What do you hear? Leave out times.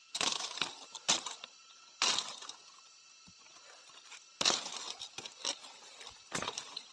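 Dry twigs and leaves crackling and snapping underfoot and against the body as someone pushes through dense forest undergrowth, in irregular sharp cracks. Insects keep up a steady high buzz behind it.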